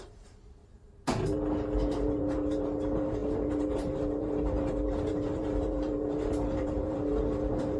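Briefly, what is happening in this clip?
Wyss Mirella Universal 2000 front-loading washing machine in its wash tumble, running the drum in a stop-start rhythm.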